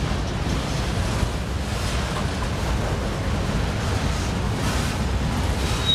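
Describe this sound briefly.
Freight train cars rolling past on the adjacent track: steady loud noise of steel wheels on rail.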